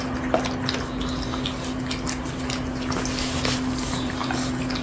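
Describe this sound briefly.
Several Shih Tzus lapping broth and chewing food from their bowls: faint, scattered wet clicks and licks, over a steady low hum.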